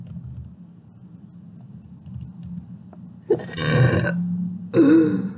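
A few faint computer-keyboard key clicks as text is deleted, then two short vocal noises that are not words, about three and a half and four and a half seconds in.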